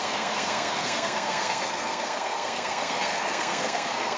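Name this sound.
passenger train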